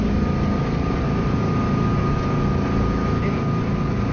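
Fishing boat's engine running steadily at cruising speed, heard from inside the cabin as a loud, even low drone with a thin steady whine over it.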